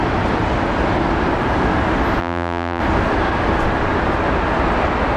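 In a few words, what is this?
jet engine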